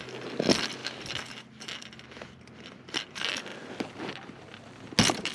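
Clicking, clinking and knocking of a hooked crankbait and metal fishing pliers being handled while unhooking a bass, with a louder knock about half a second in and the loudest near the end.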